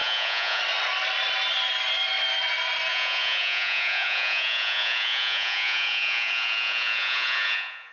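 The speaker of a 1936 Philco 37-640X tube radio console gives out a steady hiss of static, with faint whistles that wander up and down in pitch, as when the set is tuned off a station. The sound dies away near the end.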